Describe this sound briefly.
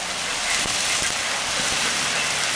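Dry turnip seed stalks and pods crackling steadily as a pickup truck's tires roll over and crush them on a tarp, threshing out the seed.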